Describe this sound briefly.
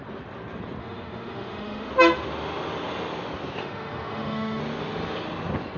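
Diesel engine of a loaded dump truck running as it pulls away down the road.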